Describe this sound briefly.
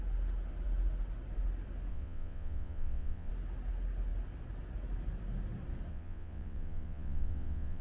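Continuous low rumble of city road traffic.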